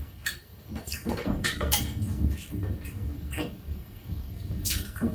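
Mealtime eating sounds: chopsticks clicking against bowls and people chewing and slurping food, in short scattered clicks and mouth noises.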